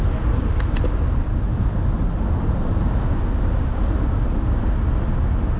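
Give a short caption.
Steady city street traffic noise heard from a moving bicycle, with a low rumble that stays even throughout.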